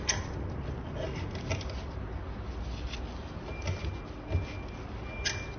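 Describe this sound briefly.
Hand threading die in a die stock cutting an M10 thread onto a 10 mm steel bar, lubricated with cutting compound: metallic scraping with a few sharp clicks as the handle is worked round.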